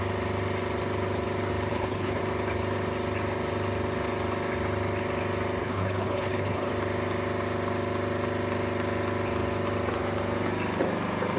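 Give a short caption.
Motor of a stainless-steel hydraulic basket press humming steadily as it presses.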